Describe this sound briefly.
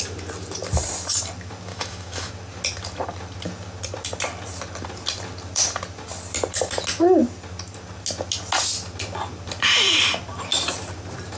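Close-up eating sounds of raw green mango: irregular crisp bites, crunching and wet mouth clicks as the firm fruit is chewed and its skin peeled off by hand, over a steady low hum.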